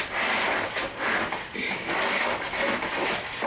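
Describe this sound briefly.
Plastic glue bottles and other items rubbing and knocking together in a plastic bowl as a hand rummages through them, with a few sharper clicks.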